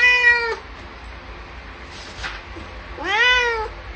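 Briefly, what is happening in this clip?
Grey long-haired Persian cat meowing at a closed door, wanting to be let outside.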